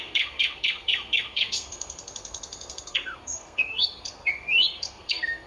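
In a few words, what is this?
nightingale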